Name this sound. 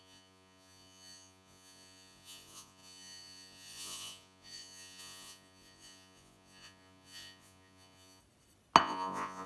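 spice grinder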